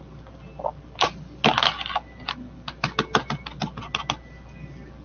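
A sharp click, a short rustle, then a quick run of about a dozen light taps: a clear stamp on an acrylic block being dabbed onto a black ink pad to ink it.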